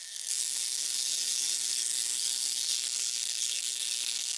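Handheld high-voltage spark wand running with a steady electric buzz and hiss that starts about half a second in. Its discharge is arcing across a small gap to the tip of an insulated screwdriver bit.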